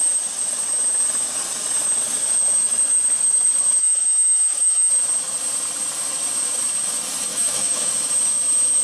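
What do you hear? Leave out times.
Helicopter turbine engine and rotor running on the ground, heard from inside the cabin: a steady loud rush with a high whine held throughout.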